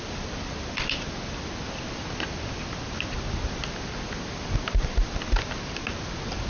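Plastic clips of an Asus Eee PC 1005HA netbook's top-case frame snapping into place as it is pressed down along its edge. Irregular sharp plastic clicks: two quick ones about half a second in, then a cluster of clicks with dull knocks around four and a half seconds in, and a few more near the end.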